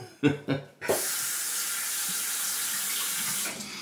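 Tap water running into a sink, a steady hiss that starts abruptly about a second in, lasts nearly three seconds, and tapers off near the end.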